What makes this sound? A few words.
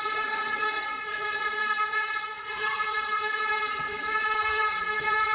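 horn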